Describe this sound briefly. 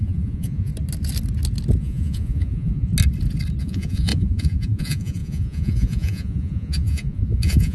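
Metal oyster pick tapping and scraping on rock-oyster shells, a scattered string of short sharp clicks, as oysters are pried open on the rock.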